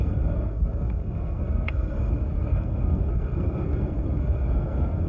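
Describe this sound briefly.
Steady low rumble of wind buffeting the microphone over open water, broken by a few sharp clicks from the rod and spinning reel being handled while a fish is reeled in.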